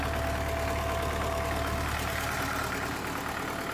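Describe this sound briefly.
Belarus MTZ-52 tractor's four-cylinder diesel engine idling steadily while still cold from a start below freezing.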